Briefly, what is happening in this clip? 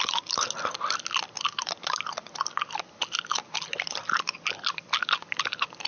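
Augmented crunching and chewing sounds of a praying mantis eating a grasshopper: dense, irregular crackles that come in long stretches, broken by two short silent pauses.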